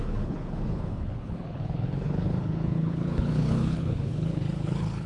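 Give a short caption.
Road vehicle engine running, its pitch rising and falling a little.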